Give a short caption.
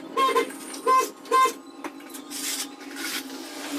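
Steel trowel scraping through cement-based tile adhesive on a concrete floor in many quick, uneven strokes, as the mortar is spread out and combed into ridges with a notched trowel.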